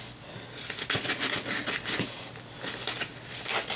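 Cardboard mailing box being handled: scattered scrapes and rustles of card and packaging, with a couple of sharper ticks about one and two seconds in.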